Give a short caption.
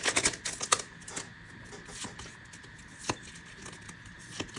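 Pokémon trading cards being handled and slid one at a time off a stack.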